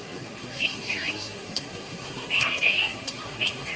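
Birds chirping: a few short calls about a second in, a cluster near the middle and another near the end, over a quiet steady background.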